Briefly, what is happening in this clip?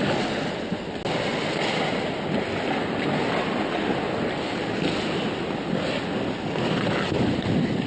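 Ice hockey being played on an indoor rink: a continuous scraping hiss of skates on the ice, broken by several sharp clacks of sticks and puck.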